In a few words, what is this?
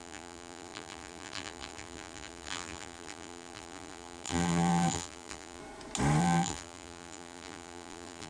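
desoldering pump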